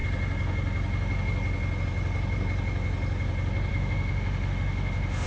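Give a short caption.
Vehicle engine idling steadily, with a thin steady high whine over a low hum.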